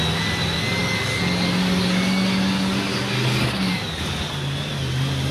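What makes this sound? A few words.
bus engine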